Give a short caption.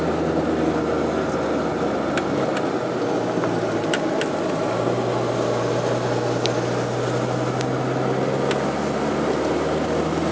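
Car engine and tyre noise heard from inside the cabin while driving, running steadily.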